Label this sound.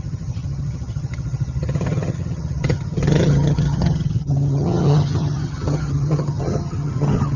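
motorcycle engine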